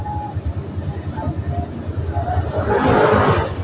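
Steady low background rumble with irregular pulsing. A brief burst of hissing noise comes about two and a half seconds in and is the loudest sound.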